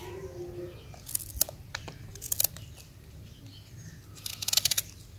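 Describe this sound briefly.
Small knife cutting chunks off a peeled raw green mango held in the hand.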